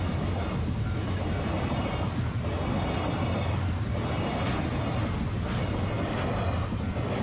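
Freight train's Koki 104 container flatcars rolling past close by, a steady loud rumble with wheels clattering over the rail joints in a pattern that repeats about every second and a half.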